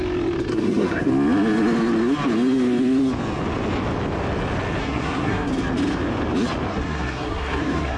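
2016 Yamaha YZ250X single-cylinder two-stroke dirt bike engine under riding load, its pitch repeatedly rising and falling as the throttle is opened and closed over rough trail.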